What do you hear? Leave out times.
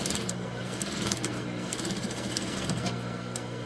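Industrial sewing machine running, stitching through padded layers of fabric.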